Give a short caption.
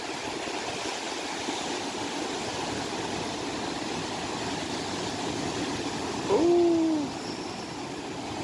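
Surf breaking and washing up a sandy beach, a steady rushing noise.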